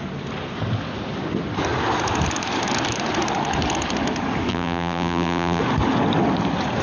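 Fishing reel ticking rapidly for about two seconds as it is worked against a hooked stingray, with a few knocks from handling the rod and phone, the sharpest about five and a half seconds in. A steady wash of sea water runs underneath.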